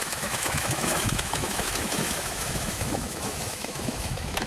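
A horse cantering through a water jump, its legs splashing through the shallow water, heard under steady wind buffeting the microphone.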